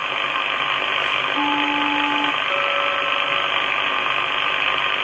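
HF receiver hiss from an R-390A with a CV157 single-sideband adaptor tuned to an aeronautical HF channel. About one and a half seconds in, two tones sound together for about a second, then after a short gap a second, higher pair sounds for about a second: a SELCAL two-tone call from the ground station to an aircraft.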